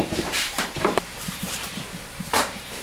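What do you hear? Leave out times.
Scattered knocks and clatter of a wooden rolling pin working dough on a floured board and of dough rounds being handled at a fire-heated iron griddle, over a steady low hum.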